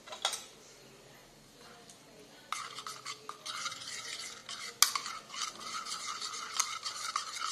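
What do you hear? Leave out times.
Metal ladle stirring sauce in a ceramic bowl, scraping and clinking against the bowl.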